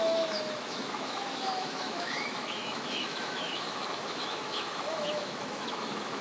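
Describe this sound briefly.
Background birdsong from several small birds: scattered short high chirps and quick slurred notes.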